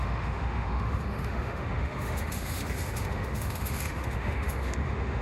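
Steady outdoor rumble of car traffic and wind buffeting the microphone, strongest in the deep low end. A few light clicks come about two to four seconds in.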